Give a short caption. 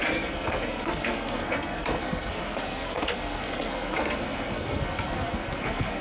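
Tram train running along a narrow-gauge track, heard from on board: a steady running noise with frequent irregular clicks and knocks from the wheels and cars.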